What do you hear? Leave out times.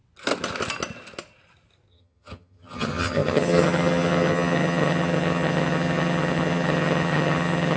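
A Hyundai petrol lawnmower engine, started on its repaired recoil starter, runs steadily at one speed.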